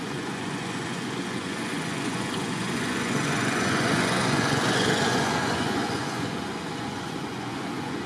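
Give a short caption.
Road traffic.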